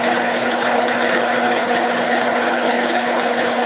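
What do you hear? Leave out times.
Smithy Granite G1324 mill/lathe combination machine with its lathe spindle and empty chuck turning unloaded, giving a steady motor and gear-train hum and whine.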